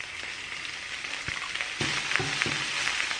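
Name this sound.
frying food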